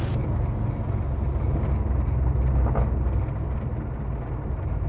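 Lancair 360's four-cylinder Lycoming engine idling through the landing rollout, a steady low rumble with wind and runway noise in the cockpit, power pulled back. It cuts off suddenly near the end.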